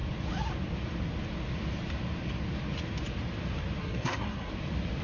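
Steady low rumble of gusty wind buffeting the microphone over the wash of ocean surf, with one sharp click about three and a half seconds in.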